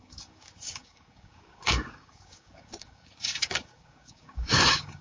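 Baseball cards being handled: a few short scrapes and taps as cards are slid off the stack and set down, the sharpest about two seconds in, with a longer rustle near the end.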